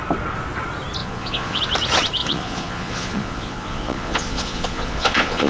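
A bird calling: a quick run of about eight short, high chirps, starting about one and a half seconds in, with a few faint clicks around it.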